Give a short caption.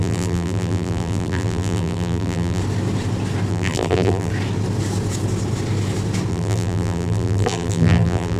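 Kitchen knife cutting through stacked flatbread and striking a plastic cutting board.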